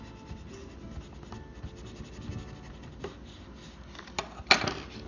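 Burnishing tool rubbing over a paper repair on a cardboard box flap: faint scratchy strokes, with two sharper, louder scrapes near the end.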